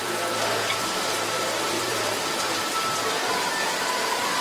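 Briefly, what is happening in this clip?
Pouring tropical rain falling steadily, an even hiss of water on surfaces.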